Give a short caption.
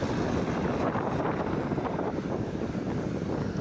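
Wind buffeting the camera's microphone as it moves along, a steady loud rushing noise.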